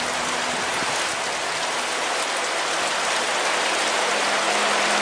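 Heavy rain falling steadily, a dense, even hiss.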